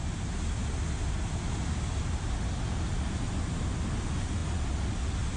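Waterfall's water pouring and rushing: a loud, steady noise with a deep low rumble under a wide hiss.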